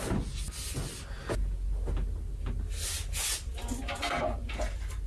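Bedding rustling and swishing as a duvet is spread and pillows are set on a bed, a string of short soft swishes with a light click about a second in and the loudest swish near the end.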